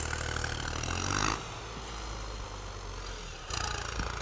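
Tractor engine running steadily as it pulls a cultivator through a field. The sound drops quieter for about two seconds in the middle, then comes back.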